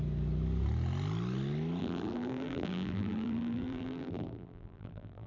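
Porsche 991 Turbo S twin-turbo flat-six through a straight-piped Capristo exhaust, accelerating hard: a steady note, then revs rising for about two seconds, a quick upshift about two and a half seconds in, and a second rise before the sound drops away, with a few sharp pops near the end.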